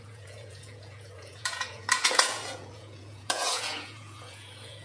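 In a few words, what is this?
spatula and pan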